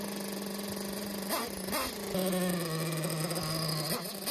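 Brand-new Picco nitro glow engine in a Kyosho Inferno MP10T 1/8 truggy idling steadily on its first start, not yet run in. Its pitch drops a little about halfway through, with a few short sharp blips.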